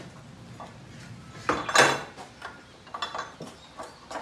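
Metal clanking and rattling from hand tools and loose parts against the steel frame of a flatbed truck's cargo bed. The loudest clank comes about two seconds in, with a few more near the end.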